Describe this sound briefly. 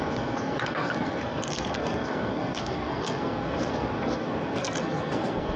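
Close-miked eating sounds.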